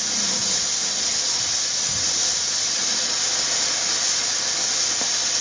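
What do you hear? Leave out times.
Oxy-fuel cutting torch hissing steadily as it cuts through the steel angle-iron rails of a bed frame.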